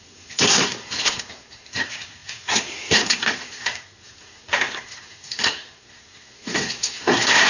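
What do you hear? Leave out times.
Irregular crunches, scrapes and knocks.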